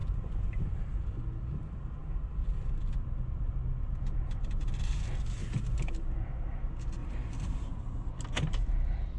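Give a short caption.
Inside the cabin of a 2020 Volkswagen T-Cross 200 TSI moving slowly through town: a steady low rumble from the engine and tyres.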